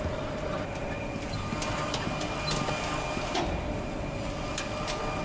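Steady mechanical hum of a large assembly hall with a faint held tone, broken by a few sharp clicks and knocks, the loudest about three and a half seconds in.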